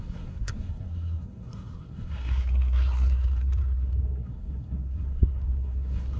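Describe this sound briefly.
Shallow river water sloshing and splashing as a wet magnet-fishing rope is hauled in and piled in the water.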